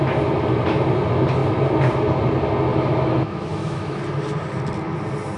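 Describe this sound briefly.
A steady droning hum with several fixed tones.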